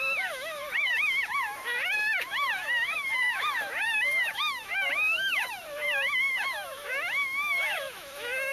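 Newborn Bichon Frise puppies squealing and whining, several thin, wavering cries overlapping almost without pause.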